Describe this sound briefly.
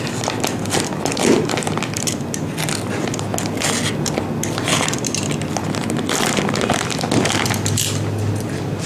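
Clear plastic packaging bag crinkling and rustling in irregular bursts as it is handled, slit open and pulled off a new laptop.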